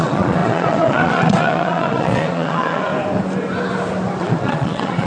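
Indistinct shouts and calls of football players on an artificial-turf pitch, with a sharp thump about a second in, like a ball being kicked. A faint steady low hum runs through the second half.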